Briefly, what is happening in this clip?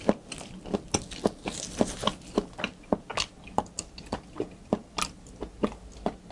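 Close-miked chewing of raw beef.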